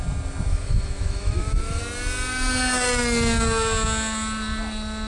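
Sporter .46 radio-controlled model plane's .46-size glow engine at full throttle, a high buzzing whine passing overhead. It grows loudest about three seconds in, then drops in pitch as it moves away. Wind buffets the microphone throughout.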